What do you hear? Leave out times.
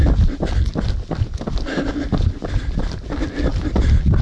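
A runner breathing hard and raggedly while running uphill, with his footfalls on a dirt and gravel road. The breathing grows rougher as the climb goes on.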